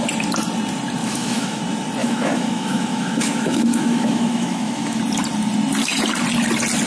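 Water splashing and sloshing as a hand stirs and lifts live fish in a plastic-lined container of water. There are scattered small splashes and drips, with a busier run of splashing about six seconds in.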